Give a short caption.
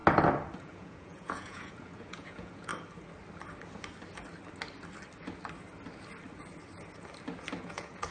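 A metal spoon stirring and scraping batter in a glass bowl.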